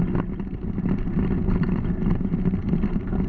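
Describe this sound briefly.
Steady, loud rumble of wind buffeting a GoPro's microphone, mixed with tyre noise from a mountain bike rolling along a dirt trail.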